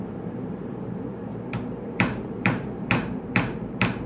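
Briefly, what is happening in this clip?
Hand hammer forging a red-hot 1084 and 15N20 Damascus steel blade on a steel anvil.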